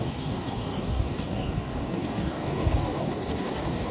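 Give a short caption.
Scale RC rock crawlers' electric motors and gear drives whining as they crawl through loose sand, the pitch wandering with the throttle.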